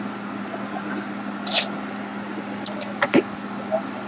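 A few faint handling sounds over a low steady hum: a short rustle, then a quick cluster of four small clicks about three seconds in, the last the loudest.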